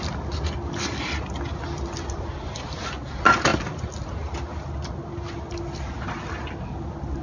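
One sharp knock about three seconds in, over a faint steady hum and low rumble.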